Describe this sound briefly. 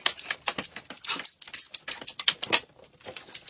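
Close-miked eating sounds: chewing and slurping, with many small clicks of spoons and chopsticks against glasses and dishes. Corn soup is stirred and sipped from glasses.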